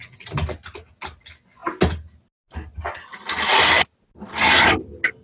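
Scattered small clicks and rustles picked up by video-call microphones, with two louder hissing bursts about three and a half and four and a half seconds in.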